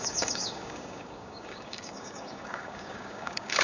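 A small songbird calling in the brush: a quick series of high chirps that step down in pitch, then a shorter high series about two seconds in, over faint outdoor background noise. A short rustle comes near the end.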